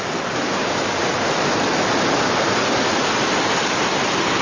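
Mountain stream cascading over rocks: a steady rush of water.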